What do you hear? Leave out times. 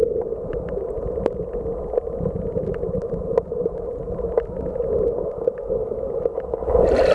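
Underwater ambience picked up through a camera's waterproof housing: a muffled, steady drone over low rumbling water noise, with scattered sharp clicks.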